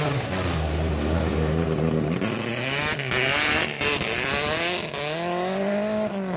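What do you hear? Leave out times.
Rally car engine revving hard, its pitch rising and dropping through gear changes as it accelerates through a water crossing.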